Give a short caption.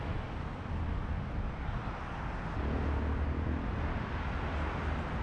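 Road traffic going by close at hand: car and heavier vehicle engines and tyre noise in a continuous wash, swelling each time a vehicle passes.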